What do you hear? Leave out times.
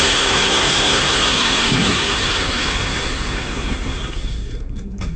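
Norse 2x42 knife belt grinder running at steady speed with a strong hum, on a test run after a new platen has been fitted.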